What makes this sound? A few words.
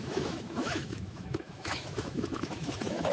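zipper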